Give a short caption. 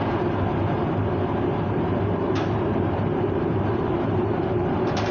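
Brucker pet cremation furnace running with its burner lit, a steady loud roar that does not change, with a few faint clicks over it.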